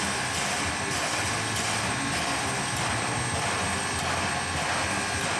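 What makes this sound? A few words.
steam locomotive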